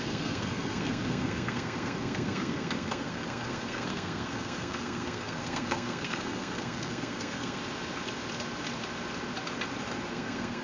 rain and thunder from outdoor break area
Rain and thunder recorded at an outdoor break area outside a workplace
thunder, patio, ambience, work, outdoor, field-recording, weather, rain, nature